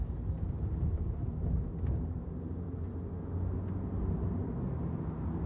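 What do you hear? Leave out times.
A car driving in city traffic: steady low road and engine rumble.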